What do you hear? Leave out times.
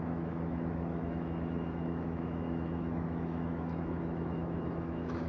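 Honda B16A four-cylinder engine idling steadily, a constant hum.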